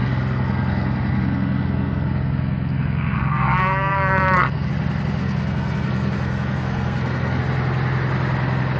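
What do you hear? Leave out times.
A tractor engine idling steadily.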